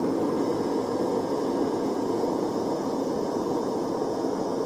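Freshly lit fan-blown gas burner running in a firebrick firebox, a steady rush of flame and blower air that slowly gets a little quieter.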